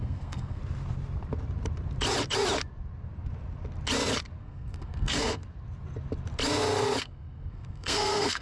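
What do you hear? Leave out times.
Cordless Makita drill with a countersink bit cutting into the fiberglass cabin top, countersinking old holes before they are filled with putty: several short bursts.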